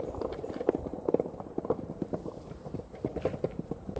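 Skateboard wheels rolling over brick paving: a low rumble with a quick, uneven clatter of clicks as the wheels run across the joints between the bricks.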